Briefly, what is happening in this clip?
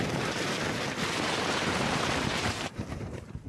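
A strong gust of wind rushing over a lightweight tent and the microphone.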